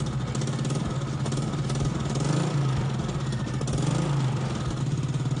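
Honda Wave 125i's single-cylinder four-stroke engine idling close to the microphone, with a steady, even pulse, rising slightly in speed twice.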